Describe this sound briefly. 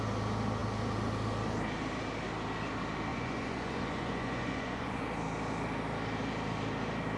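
Sawmill board edger running, its engine droning steadily while the saw blades rip a board lengthwise into two narrower boards.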